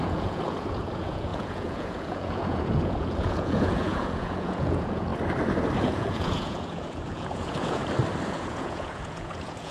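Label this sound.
ocean waves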